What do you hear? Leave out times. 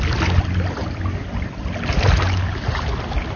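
Floodwater sloshing and splashing in many small irregular splashes, as of someone wading through it.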